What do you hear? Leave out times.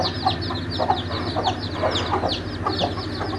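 Local-breed chicks peeping in quick, high, short notes that run on throughout, with hens clucking now and then.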